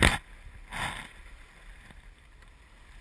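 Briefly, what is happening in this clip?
A sailboat motoring in calm conditions: a steady low engine drone under an even wash of water noise.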